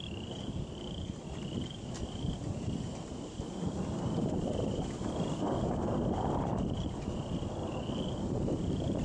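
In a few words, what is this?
thunder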